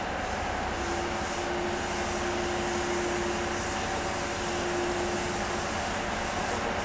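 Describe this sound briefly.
Fire engine's pump running steadily while fire hoses spray water.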